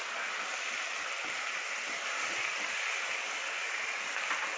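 Ginger-garlic paste frying in hot oil in a kadhai, sizzling steadily while being stirred with a nylon spatula.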